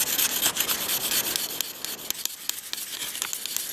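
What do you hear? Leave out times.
Friction fire-making: a wooden stick worked hard against a wooden plank, a continuous rasping scrape of wood on wood, as the friction heats the wood toward an ember in the tinder.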